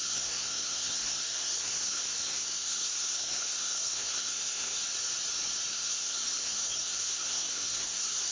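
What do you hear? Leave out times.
Loud, steady high-pitched hiss of compressed air from the Hyundai SPT-V30T CNC mill's spindle tool release: the air stays on to release the pull stud while the head is up in the manual tool-change position.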